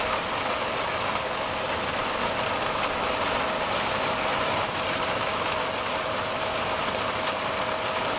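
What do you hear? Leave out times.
Corn-harvesting machinery running steadily, a John Deere X9 1100 combine and a tractor hauling a grain cart, under a loud rushing hiss.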